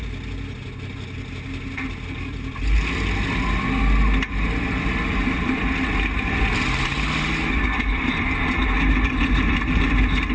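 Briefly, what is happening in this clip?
Tough truck's engine running and revving as it drives over a rough dirt track, heard on board close to the front suspension, with heavy low rumble and a couple of sharp thumps from the chassis.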